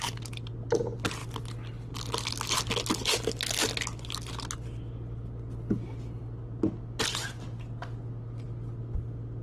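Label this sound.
foil wrapper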